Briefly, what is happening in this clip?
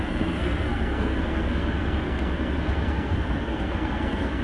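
Steady engine drone and road noise inside a coach bus cabin while driving.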